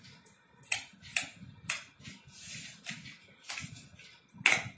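Scissors cutting cardboard: a run of crisp, irregular snips about every half second, the loudest two near the end.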